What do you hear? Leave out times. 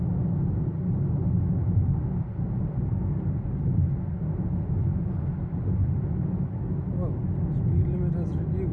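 Steady low rumble of a car's tyres and engine heard from inside the cabin while driving at freeway speed on a wet road.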